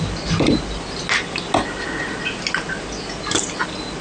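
Diamond painting drill pen picking round drills out of a plastic tray and pressing them onto the adhesive canvas: a few soft, scattered clicks and taps.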